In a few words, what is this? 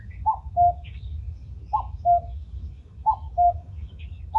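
cuckoo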